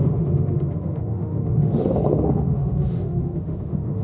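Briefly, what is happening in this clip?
Small fishing boat's engine running steadily.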